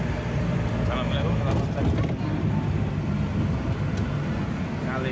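A motor vehicle running, a steady low rumble, with brief voices about one and a half seconds in and again near the end.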